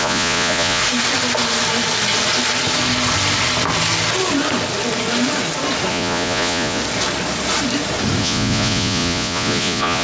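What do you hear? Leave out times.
Ground beef frying in a nonstick pan.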